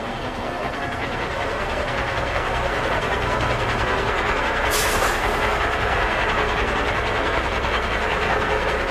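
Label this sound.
bus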